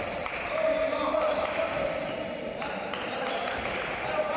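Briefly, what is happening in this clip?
A handball bouncing on a wooden sports-hall floor as players dribble and pass, with voices calling out, all echoing in a large hall.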